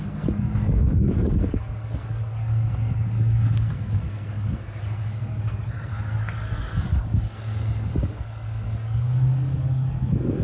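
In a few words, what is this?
motor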